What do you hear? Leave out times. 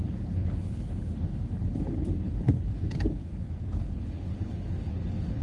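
Car driving on a wet road: a steady low rumble of engine and tyres.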